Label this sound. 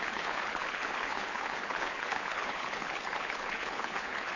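applause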